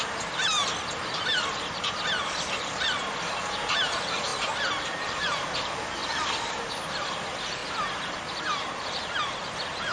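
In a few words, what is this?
bird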